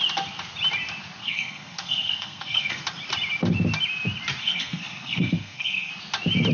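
Three dull knocks as a rhododendron-branch sculpture is handled against a wooden coop wall, about three and a half, five and six and a half seconds in. Short repeated bird chirps run throughout.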